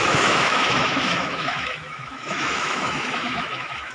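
Small waves washing up onto a sandy beach: a surge, a lull about two seconds in, then a second surge.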